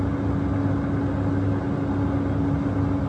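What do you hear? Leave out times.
Aircraft cabin noise in flight.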